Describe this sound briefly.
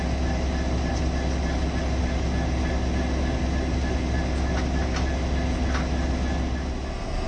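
A Class 66 diesel locomotive with its EMD two-stroke V12 and a Class 73/9 electro-diesel, coupled together and idling.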